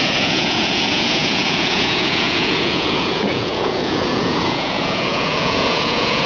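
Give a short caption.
Fuel-burning engine of a radio-controlled model jet trainer running on the ground as the plane taxis: a steady jet rush.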